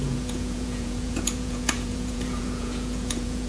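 X-Acto hobby knife blade scraping moulded detail off a soft plastic model part: a few faint, sharp ticks as the blade catches, over a steady faint hum.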